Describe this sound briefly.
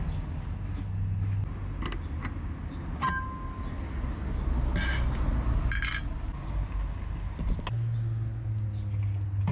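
Handling noises from the operator at a backhoe loader: keys jangling and a run of sharp clicks and knocks from the cab door and fittings, over a low steady rumble.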